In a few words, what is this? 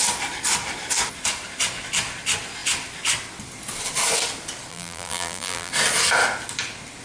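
knife chopping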